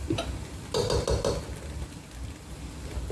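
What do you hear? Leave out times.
A plastic cooking spoon stirring noodles in a stone-coated nonstick pot.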